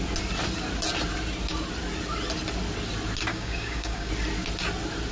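Onion pakoras sizzling as they deep-fry in oil in a kadhai, with a metal slotted spoon clicking and scraping against the pan about seven times as they are turned.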